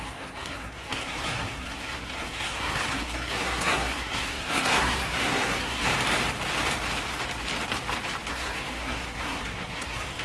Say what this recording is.
Sound effects > Natural elements and explosions
Hard Rain on Jeep Roof - Interior
Hard rain on roof of Jeep Wrangler. Interior recording.
rain, raindrops, raining, vehicle, weather